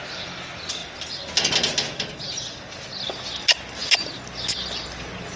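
A few short, sharp clicks over a faint outdoor background: a quick cluster about one and a half seconds in, then two louder clicks half a second apart about three and a half seconds in, and a weaker one after.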